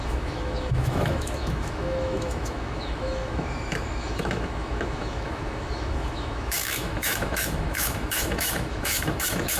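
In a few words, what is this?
ratchet wrench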